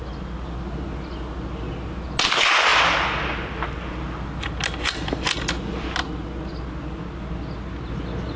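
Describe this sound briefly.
A single .22 LR shot from a Bergara B-14 bolt-action rifle.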